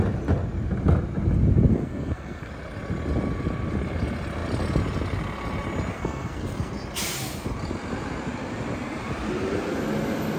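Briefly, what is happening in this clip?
Mack LEU garbage truck with a Leach rear-loader body: engine running and revving up through the gears as it pulls away.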